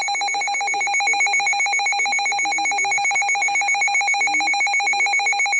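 Midland handheld NOAA weather radio sounding its alert for an incoming severe thunderstorm warning: a loud, rapidly pulsing high beep.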